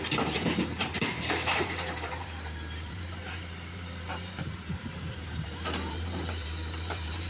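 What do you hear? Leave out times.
Komatsu PC210 excavator's diesel engine running steadily.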